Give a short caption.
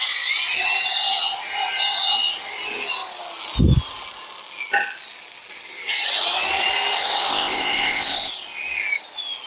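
Corded electric drill with its bit grinding into a wooden slide rail, cutting recesses around the screw holes so the screw heads sit flush.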